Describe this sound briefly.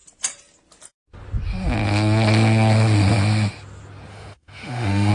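A sleeping puppy snoring: two long, deep snores.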